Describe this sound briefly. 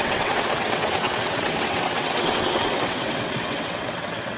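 Large-scale model train running along a raised wooden track, a steady mechanical running noise of the locomotive and its wheels on the rails.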